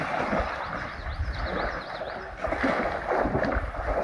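A dog wading and splashing in a shallow creek, water sloshing irregularly around it over the flow of the stream.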